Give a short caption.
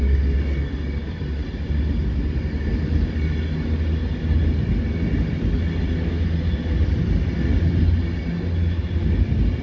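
A train running at the station.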